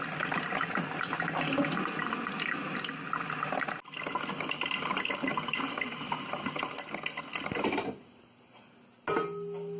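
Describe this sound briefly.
Drip coffee maker brewing.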